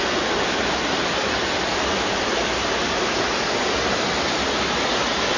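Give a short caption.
Mountain brook cascading over rock ledges in small waterfalls: a loud, steady rush of water.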